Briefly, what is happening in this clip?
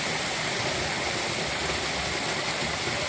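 A thawing mountain stream running over rocks in small cascades between ice shelves and icicles: a steady rush of water.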